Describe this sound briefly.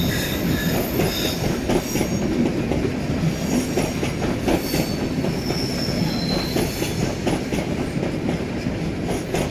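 Passenger trains rolling over the switches of a busy station approach: a dense clatter of wheels over rail joints and points.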